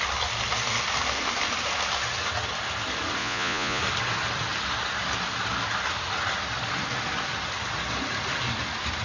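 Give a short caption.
OO gauge model trains running round the layout: a steady noise of wheels on the rails and the locomotives' motors.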